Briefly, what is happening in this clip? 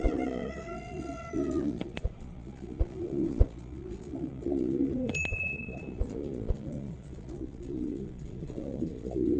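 Mukhi fancy pigeons cooing over and over in low, rolling coos.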